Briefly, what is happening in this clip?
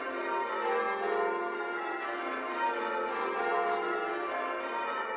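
A ring of church bells rung in changes: a continuous run of bell strikes in repeating rows that step down in pitch from treble to tenor.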